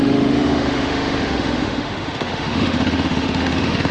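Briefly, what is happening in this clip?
Adventure motorcycle engine heard on board while riding a dirt track, its note rising and falling several times with the throttle. A steady rush of wind noise on the microphone runs under it.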